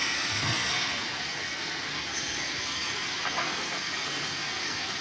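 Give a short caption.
Vertical band saws running steadily.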